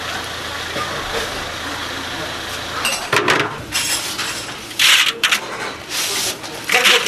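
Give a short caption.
Kitchen sounds around a large aluminium pot of boiling noodle water: a steady rushing noise.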